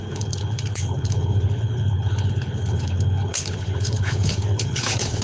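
Plastic handling noise and a few sharp clicks as a modular phone plug is pushed into the socket of an audio door phone's indoor unit, over a steady low hum.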